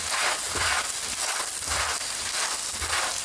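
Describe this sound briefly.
Flatbread sizzling in oil in a frying pan while a silicone spatula pushes its edge round.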